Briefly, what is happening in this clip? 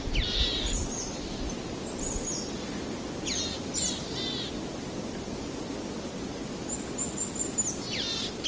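Small birds chirping in quick runs of high, sharp notes, coming in several groups with pauses between, over a steady low rushing background noise.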